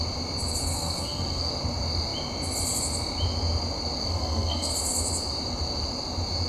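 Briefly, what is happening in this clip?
Insects singing, such as crickets.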